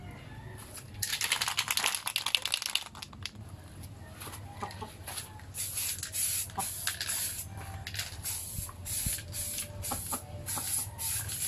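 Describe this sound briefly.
Repeated short hissing bursts of spray paint over a steady low hum, with chickens clucking in the background.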